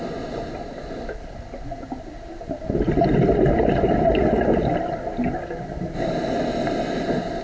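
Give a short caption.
Scuba diver breathing through a regulator underwater. Each breath is a short hiss on the inhale.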